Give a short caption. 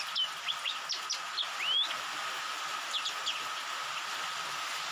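White-eye (pleci) giving rapid runs of short, high chirps, a lure call used to set other white-eyes singing, over a steady hiss of rain.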